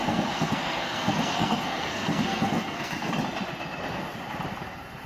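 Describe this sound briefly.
Baggage cars and coaches of a train rolling past at close range, wheels clicking over the rail joints in a repeating rhythm.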